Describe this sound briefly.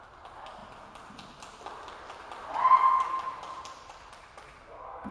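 Bamboo shinai clacking and tapping against each other again and again as two kendo fencers spar.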